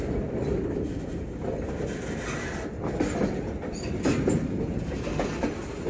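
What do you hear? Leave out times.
Slow-moving freight train running over the track: a steady rumble of steel wagon wheels on rail, with irregular clicks and knocks throughout.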